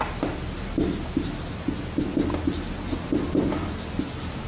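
Marker pen writing on a whiteboard: a faint run of short, irregular taps and scratches as letters are written.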